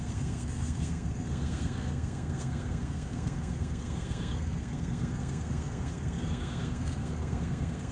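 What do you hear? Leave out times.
A steady low rumble throughout, with faint scrubbing of a shop rag being wiped over the car's underside.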